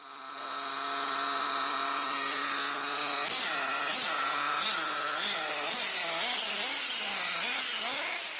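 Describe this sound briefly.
Small nitro engine of an RC monster truck starting up and running loud and high-pitched, its revs rising and falling repeatedly.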